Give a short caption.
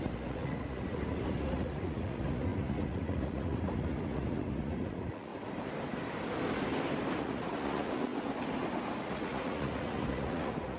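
Norfolk Southern freight train rolling past at close range: tank cars, covered hoppers and autoracks clattering steadily, their wheels clicking over rail joints.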